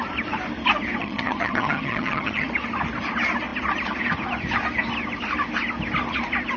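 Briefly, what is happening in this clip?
A large flock of month-old broiler chickens crowded in a shed, a continuous din of many overlapping short clucks and cheeps with no single bird standing out.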